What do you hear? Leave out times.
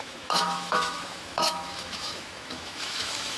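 Metal ladle knocking and scraping against a metal wok during stir-frying, each knock ringing briefly, over the steady sizzle of food frying in hot oil.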